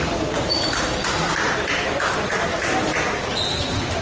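Table tennis rally: the ball clicking off the bats and pinging off the table, about a half-dozen hits roughly a third of a second apart, stopping after about three seconds, over the chatter of a busy hall.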